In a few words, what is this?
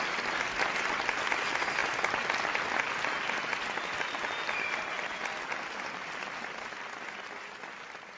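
applause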